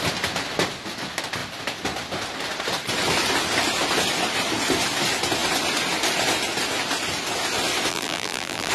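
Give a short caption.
Heavy hailstorm: hailstones pelting down in a dense, rushing clatter full of sharp knocks as they strike.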